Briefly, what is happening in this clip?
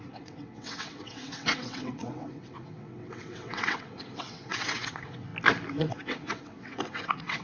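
Long-tailed macaques biting and chewing crunchy green fruit: a run of irregular crisp crunches and bites.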